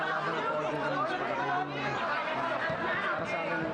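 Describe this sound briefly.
Speech only: a man talking, with the chatter of other voices around him.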